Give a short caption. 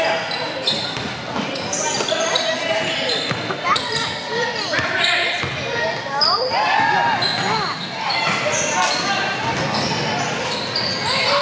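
Echoing gym ambience at a basketball game: many voices chattering and calling out, with a basketball bouncing and sneakers squeaking on the hardwood floor.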